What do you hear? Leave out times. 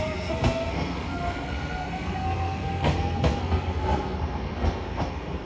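JR 383 series electric train pulling away and accelerating: its traction motors whine in tones that climb steadily in pitch.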